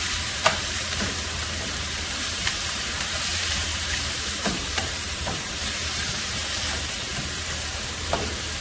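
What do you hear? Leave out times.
Diced green bell pepper, onion and mushrooms sizzling in a non-stick frying pan as they are stirred with a spoon. The spoon knocks against the pan now and then.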